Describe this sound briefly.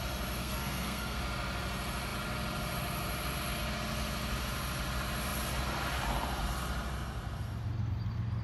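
Steady rumble of a Norfolk Southern freight train of tank cars and hoppers rolling past, mixed with vehicles going by on the road, heard from inside a parked car.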